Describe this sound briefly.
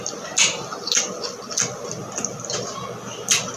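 Close-miked chewing and wet mouth smacks as someone eats grilled skewered street meat, with about eight sharp, irregular clicks over a quiet background.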